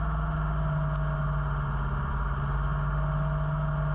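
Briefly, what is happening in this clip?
Kubota L5018 tractor's diesel engine running steadily as the tractor drives through dry corn, its pitch wavering slightly, with a few faint ticks.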